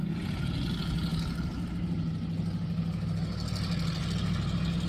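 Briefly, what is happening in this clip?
Car engine running steadily at low speed.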